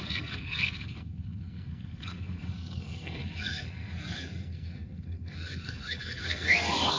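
Brushless electric motor of a DHK Crosse BL radio-controlled monster truck whining in rising and falling bursts of throttle as it climbs a steep dirt pile, with its tyres spinning in loose dirt; the revving is loudest near the end.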